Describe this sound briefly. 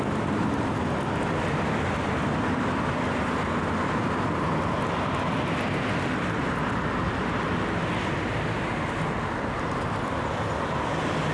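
Road vehicles driving past in a steady stream.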